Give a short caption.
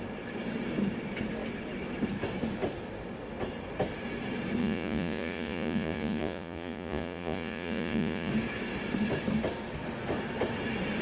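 Electric InterCity 225 train, a Class 91 locomotive and Mark 4 coaches, running past along the platform.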